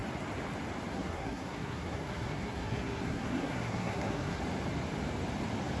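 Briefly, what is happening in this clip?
Ocean surf breaking and washing up the sand in a steady rush.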